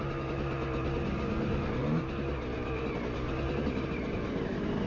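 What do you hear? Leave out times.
Small-capacity two-stroke enduro dirt bike engines riding a rough off-road track.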